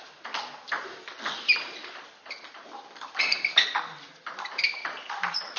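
Table tennis rally: the ball clicking sharply off the paddles and table, about two hits a second, mixed with ball hits from rallies at other tables.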